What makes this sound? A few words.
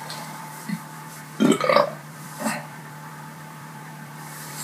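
burp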